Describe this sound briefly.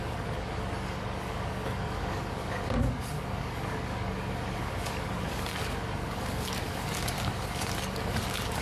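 Chopped leafy vegetables being washed by hand in a plastic bowl of water under a running tap: a steady wash of water with swishing and splashing, and a few short knocks.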